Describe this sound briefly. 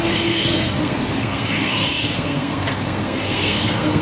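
Slate-grinding machine running with a steady hum.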